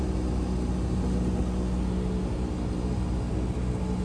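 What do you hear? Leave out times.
Cessna 172S's Lycoming IO-360 four-cylinder engine and propeller running steadily at reduced power on final approach, heard from inside the cabin with wind noise.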